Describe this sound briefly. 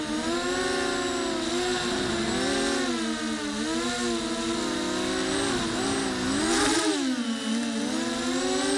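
Quadcopter's electric motors and propellers whining, heard from its onboard camera, the pitch constantly rising and falling.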